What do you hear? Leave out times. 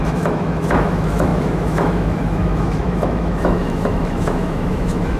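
Chef's knife slicing shallots on a plastic cutting board.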